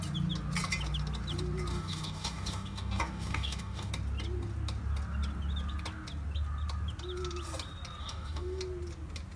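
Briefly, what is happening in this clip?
Caged quail and baby chicks calling: a steady scatter of high cheeps and chirps.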